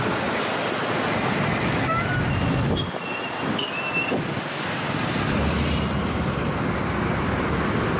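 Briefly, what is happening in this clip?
Dense city road traffic: motorcycles, buses and cars running together, with a few short horn toots.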